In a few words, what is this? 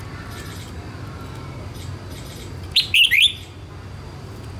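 bulbul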